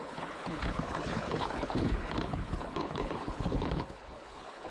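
River riffle rushing and splashing around a kayak's hull as it drifts through shallow rapids. The water noise drops off about four seconds in.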